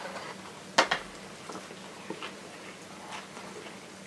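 A man biting into and chewing a burger of breaded red pesto vegetable goujons in a sesame bun: one sharp crisp snap about a second in, then quiet chewing with faint soft clicks.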